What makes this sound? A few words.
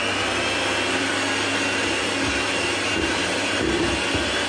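hand mixer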